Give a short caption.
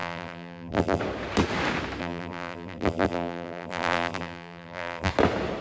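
Aerial fireworks display: a continuous run of sharp bangs, often two or three in quick succession, with echoing rumble between them.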